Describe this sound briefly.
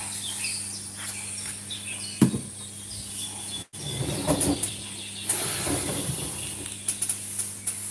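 Outdoor ambience of small birds chirping over a steady high insect hiss.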